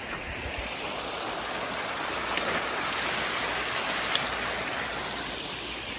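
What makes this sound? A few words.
creek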